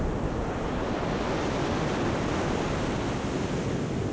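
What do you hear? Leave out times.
Ocean surf washing onto a sandy beach, with wind on the microphone.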